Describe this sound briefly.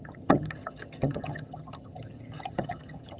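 Kayak paddling: a double-bladed paddle dipping into lake water, with four sharp splashes or knocks over a steady low wash of water.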